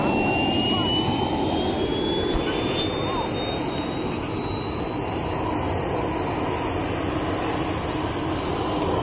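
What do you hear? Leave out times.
SW190 model jet turbine of a 2.6 m RC L-39 running at taxi power: a steady jet rush with a whine that slowly climbs in pitch and a thin high whistle that wavers up and down.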